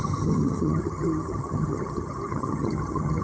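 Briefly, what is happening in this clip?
Scuba breathing heard underwater.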